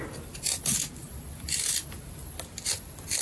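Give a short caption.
Carving knife slicing thin shavings off a small piece of wood being rounded into a pipe.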